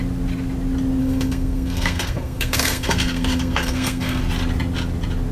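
A few faint metallic clicks of long-nose pliers gripping and snipping thick craft wire, over a low steady hum.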